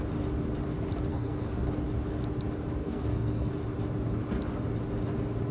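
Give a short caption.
Electric train running steadily along the line, heard from inside: an even rumble of wheels on rail with two steady humming tones over it and a few faint light ticks.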